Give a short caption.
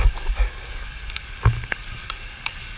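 Scattered sharp ticks of raindrops striking a waterproof camera housing, over low gusty wind rumble on the microphone.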